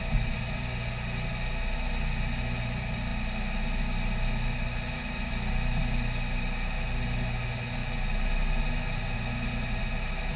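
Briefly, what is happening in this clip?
CNC milling machine spindle and end mill cutting aluminium plate under flood coolant in an adaptive clearing pass: a steady whine made of several fixed tones.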